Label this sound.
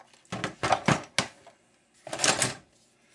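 power drill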